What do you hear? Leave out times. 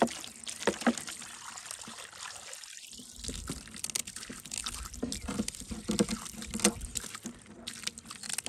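Water running from a garden hose and splashing onto a wooden board as trout are cleaned under it, with sharp clicks and scrapes from a knife and scissors working the fish.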